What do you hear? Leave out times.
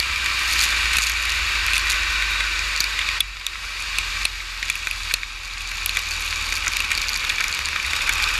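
Go-kart engine running as the kart laps a wet track, heard through the onboard camera with rain and wind hiss on the microphone; the sound dips briefly a few times.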